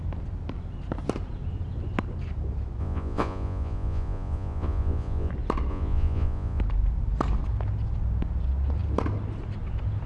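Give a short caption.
Tennis rally.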